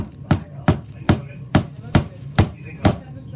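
A steady series of sharp knocks, about two a second, nine in all.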